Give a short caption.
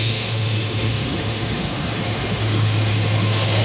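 Steady low machine hum in a workshop.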